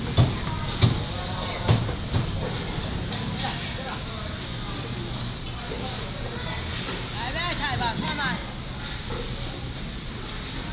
斗南鎮立第二市場, Dounan Township, Yunlin County - Walking in the traditional market
Walking in the traditional market, Indoor and outdoor markets